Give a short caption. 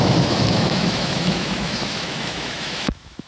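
Rolling thunder over steady rain hiss.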